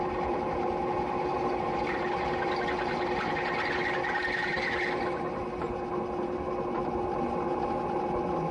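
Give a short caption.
Drill press motor running with a steady hum while the bit is fed slowly through the hinge bracket to drill the pivot hole.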